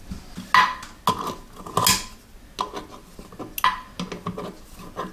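Metal clinks and clicks of a washer and nut going onto a toilet's brass closet bolt and being turned with a small wrench. Two sharper clinks stand out, about a second and about two seconds in, among lighter ticks.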